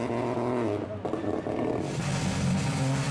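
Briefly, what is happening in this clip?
Rally car engine revving hard, its pitch climbing and falling again and again as the car accelerates, shifts gear and lifts off.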